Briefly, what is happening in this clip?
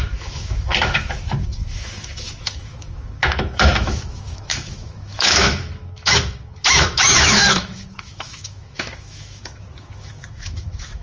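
Impact wrench hammering at the 30 mm rear hub nut in several short bursts to loosen it.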